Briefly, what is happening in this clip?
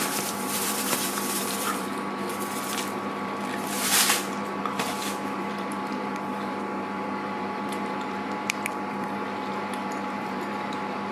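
Granulated sugar poured from its paper bag onto sliced fruit in a steel pot.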